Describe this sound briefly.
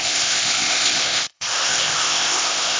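Water running from a tap into a large metal cooking pot.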